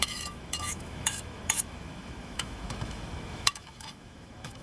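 A frying pan clinking and knocking against dishes as food is served out of it. Several quick clinks in the first second or so ring briefly like metal, then sparser single taps follow, one sharper knock coming late.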